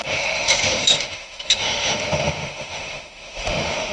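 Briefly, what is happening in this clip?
Small steel chain clinking and rattling in irregular bursts as it is handled and wrapped around a semi truck's axle.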